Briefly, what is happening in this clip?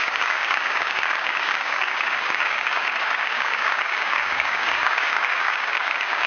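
Audience applauding, a dense and steady clapping.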